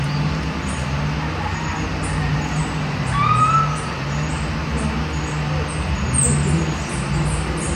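Outdoor ambience: a steady low hum under a soft hiss, with a single short rising bird chirp about three seconds in.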